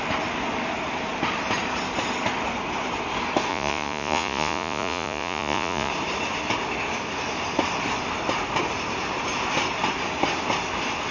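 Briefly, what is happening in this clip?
A long goods train of covered freight wagons rolls past.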